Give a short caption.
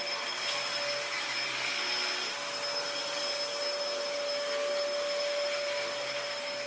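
Upright vacuum cleaner running steadily on carpet: a rushing of air with a steady mid-pitched hum and a high whine over it, unchanged throughout.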